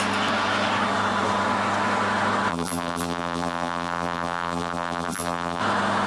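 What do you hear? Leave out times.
Steady machine hum.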